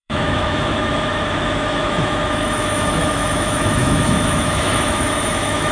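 Auger powder filler running: a steady motor hum with a constant high whine.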